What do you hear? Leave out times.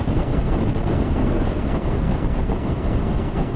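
Yamaha YZF1000R Thunderace's inline-four engine running while the motorcycle is ridden, under steady heavy wind rumble on the rider's microphone.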